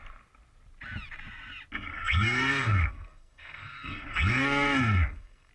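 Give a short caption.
Small airboat's engine running at speed.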